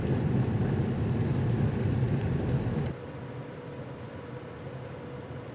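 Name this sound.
vehicle engines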